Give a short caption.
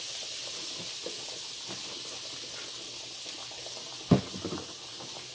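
Diced onions and bell peppers sizzling faintly in oil in a frying pan, a soft steady hiss that fades a little.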